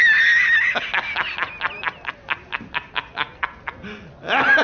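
A man's wheezing laugh: a high held squeal, then a rapid run of short 'ha' pulses, about five a second, that trails off, and a second high squeal near the end as he starts again.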